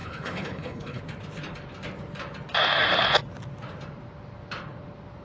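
Freight train rolling past, its wheels clicking rapidly over the rail joints above a steady low rumble. A short, loud hiss cuts in about two and a half seconds in and stops abruptly.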